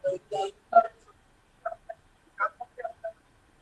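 Choppy, broken-up speech fragments over a remote broadcast link: short bursts of voice with gaps between them, too garbled to make out words.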